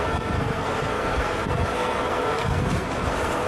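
Wind buffeting the microphone over a steady background hum, with a couple of faint clicks.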